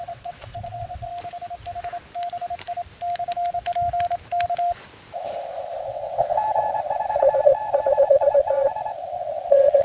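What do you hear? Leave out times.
Morse code (CW) tones from the Yaesu FT-817 transceiver's speaker. First one station's tone is keyed.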